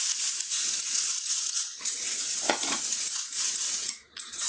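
Steak sizzling and crackling as it sears in a hot, dry stainless-steel AMC frying pan with no fat, with a few light taps of the metal tweezers; the sizzle dips briefly near the end.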